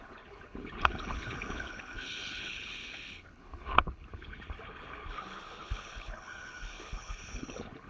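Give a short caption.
Scuba regulator breathing underwater.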